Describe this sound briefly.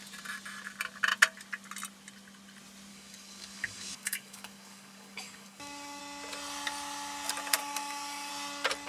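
A workshop machine: a few clicks and knocks.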